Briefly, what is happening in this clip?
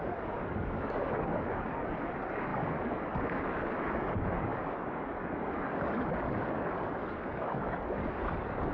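Steady rushing of moving river water.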